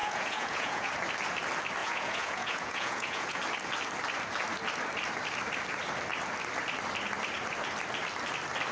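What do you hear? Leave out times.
Audience applauding: dense, steady hand-clapping.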